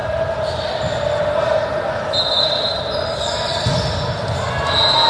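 Indoor volleyball gym ambience: voices in the hall, scattered ball thuds and brief high shoe squeaks on the court floor over a steady hum.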